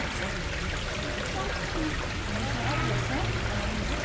Dans le Jardin des plantes, rare chant de fauvette en septembre.